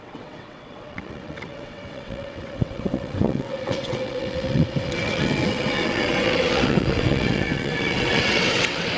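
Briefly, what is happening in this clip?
Avanti West Coast Class 390 Pendolino electric train running in along the platform. It grows louder as it approaches.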